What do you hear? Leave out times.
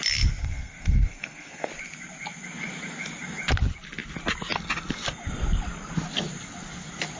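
Fishing reel clicking and ratcheting as a lure is cast and wound back in, with scattered knocks and a few low thumps.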